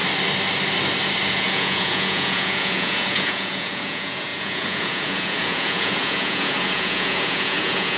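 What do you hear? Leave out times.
Semi-automatic poultry feed plant machinery running as it grinds grain into feed.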